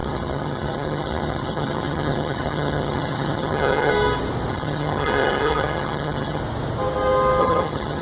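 Car horn honking three times, each blast about half a second long, over steady city traffic noise.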